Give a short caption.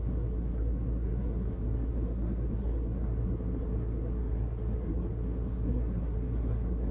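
Diesel engine of a Setra S 315 UL city bus with a manual gearbox idling steadily.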